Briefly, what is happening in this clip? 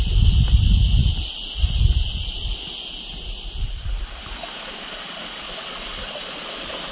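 Insects chirring in a steady high chorus.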